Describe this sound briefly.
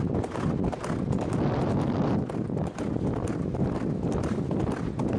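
Horse's hooves striking a gravel road in a steady, rapid run of hoofbeats, heard from the saddle.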